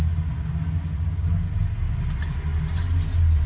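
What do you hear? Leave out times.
A fork clicking and scraping against a stainless steel bowl, stirring cottage cheese with egg into syrniki dough.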